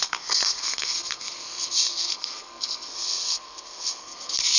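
Clear plastic packaging of a geometry set crinkling and crackling as it is handled, with a string of sharp clicks; the sharpest click comes near the end.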